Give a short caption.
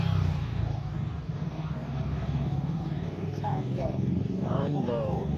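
Street traffic: a steady low engine rumble from passing motorcycles and cars.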